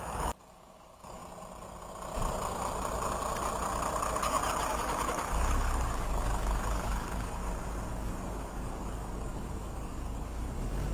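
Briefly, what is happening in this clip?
Fire engine driving past.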